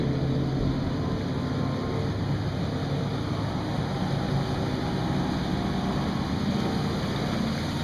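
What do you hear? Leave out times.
Outboard motors of fishing boats running at speed.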